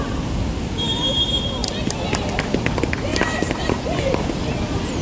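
Distant footballers shouting across the pitch, over wind on the microphone. A little over half a second in, a referee's whistle blows briefly, followed by a couple of seconds of scattered sharp knocks.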